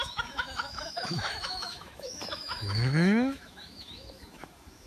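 People laughing in short repeated bursts, then a voice rising steeply in pitch in a drawn-out exclamation about two and a half seconds in.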